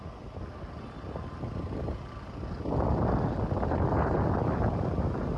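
Road traffic noise mixed with low wind rumble on the microphone, swelling louder for a couple of seconds about halfway through.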